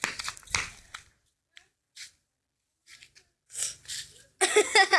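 Scattered short scuffs and knocks, then a loud, short high-pitched voice with a bending pitch near the end.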